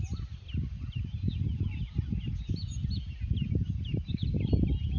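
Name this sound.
wind and birds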